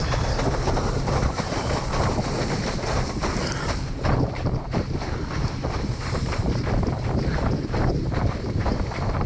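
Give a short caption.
Loud, steady wind buffeting the microphone of a water skier's action camera, mixed with rushing water and spray from skiing at speed through a boat's wake.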